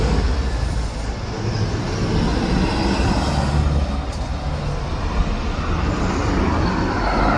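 Road traffic on a city street: a steady rumble of passing motor vehicles, swelling as a vehicle goes by near the end.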